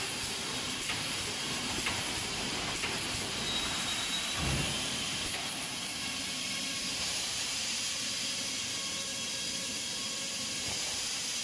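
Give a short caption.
Automatic wire mesh welding machine line running.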